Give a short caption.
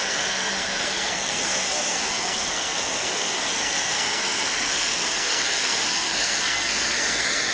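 Steady outdoor city ambience: an even hiss-like wash of distant sound, with faint slow swells and no distinct events.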